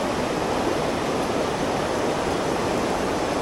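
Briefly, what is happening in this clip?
Creek water running steadily over rocks and small rapids, with a few faint clicks.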